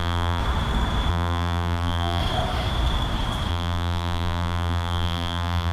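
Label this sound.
cricket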